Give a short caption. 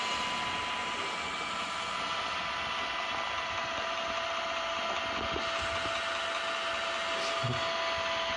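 iRobot Roomba robot vacuum driving across carpet.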